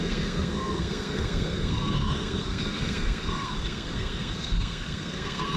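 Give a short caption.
Riverbank ambience.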